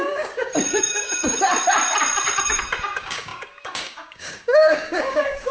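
Two men laughing hard in bursts, with a high, steady ringing tone sounding for about two seconds from about half a second in.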